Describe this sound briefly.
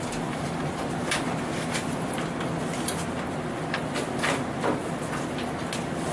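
Papers being handled at a table: scattered short rustles and taps over a steady low background hum.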